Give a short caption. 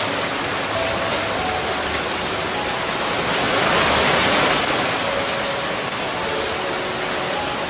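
Hail falling steadily on roofs and pavement.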